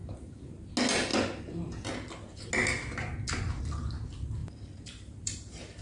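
Eating sounds: a loud slurp of soup from a metal spoon about half a second in, then a sharp clink of the spoon against the glass bowl that rings briefly, followed by quieter chewing and mouth clicks.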